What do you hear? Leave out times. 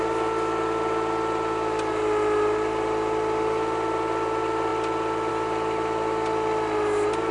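Schaeff mini excavator's diesel engine running with its hydraulic pump whining.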